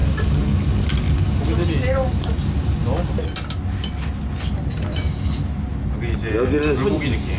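Thin slices of seasoned beef sizzling and crackling on a gas yakiniku grill as tongs turn them, over a steady low rumble. The sizzle drops away about three seconds in.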